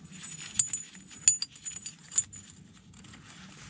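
Heavy steel tire chain on a compact tractor tyre clinking and rattling as it is tugged to take up slack, with a few sharp clanks of link on link in the first two and a half seconds.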